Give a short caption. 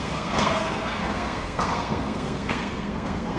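Ice hockey rink sounds.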